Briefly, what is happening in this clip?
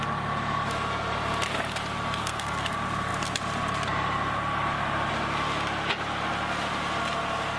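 Kubota compact diesel tractor engine running steadily under load as its front loader pushes brush and branches, with occasional sharp cracks of wood snapping.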